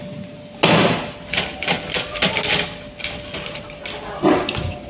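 Handling noise from a snap-off utility knife cutting the binding thread on a fishing rod and being put down on the table: a sharp knock about half a second in, a run of light irregular clicks and taps, and another knock near the end.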